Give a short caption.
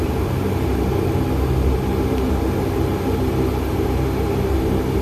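Cabin noise of a Dash 8 Q400 turboprop airliner's twin Pratt & Whitney PW150A engines and propellers during taxi onto the runway.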